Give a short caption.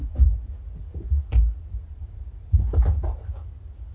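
Soft rustling, scuffs and low thumps as kittens scramble in and out of a fabric cat bed on a blanket and are handled.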